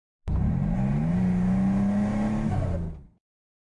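Car engine revving. It starts abruptly, climbs in pitch, holds a steady high rev, then fades out about three seconds in.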